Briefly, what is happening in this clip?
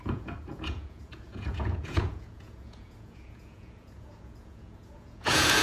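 Ryobi cordless drill boring pocket holes through a Kreg pocket-hole jig into a wooden board.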